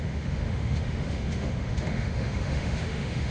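Steady low rumble of a car in motion, engine and road noise heard from inside the vehicle.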